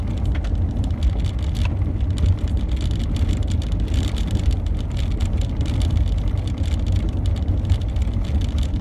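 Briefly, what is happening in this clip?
Car driving on a gravel road, heard from inside the cabin: a steady low rumble of engine and tyres on the loose gravel, with a couple of faint ticks.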